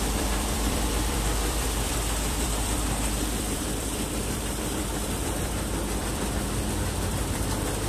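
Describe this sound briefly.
A tractor's diesel engine running steadily under load, powering a multicrop thresher.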